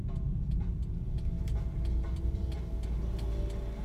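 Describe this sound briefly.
Car interior: a steady low rumble of the engine and road noise.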